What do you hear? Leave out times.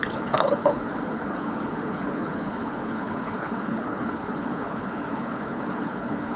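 A cup-noodle's paper lid is peeled back and its packaging handled.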